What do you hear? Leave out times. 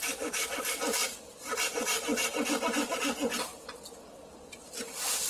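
Hand saw cutting through a bamboo stalk: quick back-and-forth strokes in three runs, with short pauses between them.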